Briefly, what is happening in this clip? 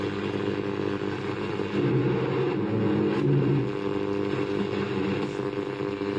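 Sony WM-FX101 Walkman radio switched on, giving loud static with a steady buzzing hum, as it is being tuned without a station coming in clearly.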